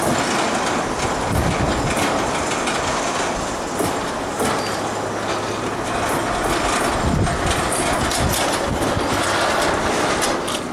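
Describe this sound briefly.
Overhead gantry crane travelling on its rails with a hoisted bundle of sleepers: steel wheels rolling and squealing with irregular clanks and knocks.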